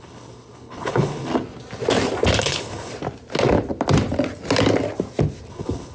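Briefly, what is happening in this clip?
Handling noise from a hand moving a baseball cap on a smart speaker.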